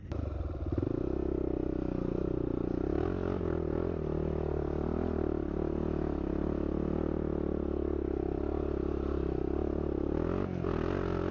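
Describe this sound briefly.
ATV engine running under throttle while riding a rough, wet dirt trail, with rattling and scraping from the machine over the ground.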